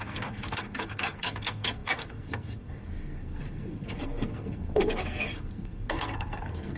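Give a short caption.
Small metal parts being handled against a brass model-boat hull: irregular clicks, taps and scraping as a servo and its brass mount are fitted by hand.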